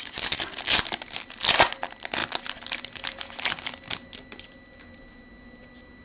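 Foil trading-card pack being torn open and crinkled as the cards are pulled out of the wrapper; the crinkling stops about four and a half seconds in.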